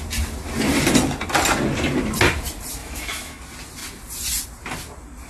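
Kitchen cabinet being opened and shut, with handling noise and one sharp knock about two and a half seconds in, then a few faint rattles.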